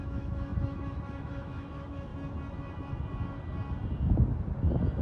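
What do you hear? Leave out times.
Car horns honking in moving traffic.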